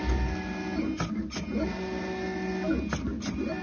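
Stepper motors of a 3D-printed CoreXY pen plotter whining as the pen carriage traces a spiral. The tones hold steady, then glide to new pitches about every couple of seconds as the motors change speed and direction going round the curve.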